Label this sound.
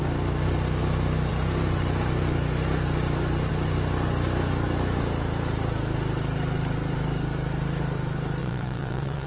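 engine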